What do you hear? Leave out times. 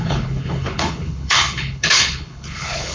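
A few sharp knocks and clicks, four or five in all, over a low steady hum.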